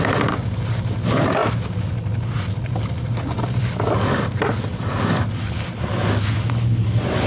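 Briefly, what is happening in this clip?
Irregular scrapes, rubs and knocks as rope and a plate anchor are handled against a plastic kayak hull.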